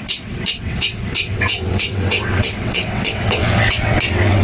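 Blacksmith's hand hammer striking a red-hot steel strip on a small cylindrical anvil, bending the hot bar over its edge: a steady run of sharp ringing blows, about three a second.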